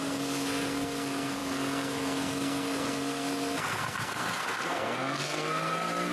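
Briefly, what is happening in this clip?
Yamaha 90 hp two-stroke outboard running at speed, pushing the boat hard.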